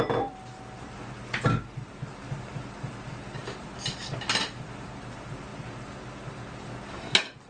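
Sliced mushrooms frying in a stainless steel sauté pan: a steady sizzle, with several sharp knocks of a wooden spoon and cookware, the loudest about one and a half seconds in and near the end.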